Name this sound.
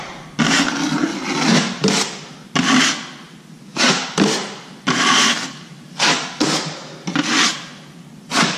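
drywall knife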